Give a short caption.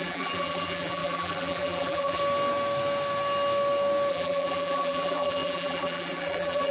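Vacuum cleaner running steadily while its floor nozzle is pushed over carpet: a constant rush of air with a steady whine held at one pitch.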